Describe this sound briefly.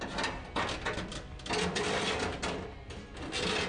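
Armoured metal-clad electrical cable and a metal box rattling, clicking and scraping as the cable is handled and worked into the box: an irregular run of clanks and scrapes.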